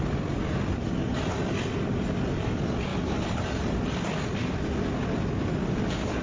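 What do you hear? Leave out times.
Workshop machinery running with a steady, loud rumble, with several irregular knocks.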